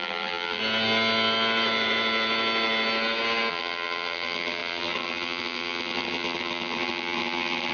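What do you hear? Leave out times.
Electric angle grinder running steadily with a high whine as its disc cuts through the top of a blue plastic barrel.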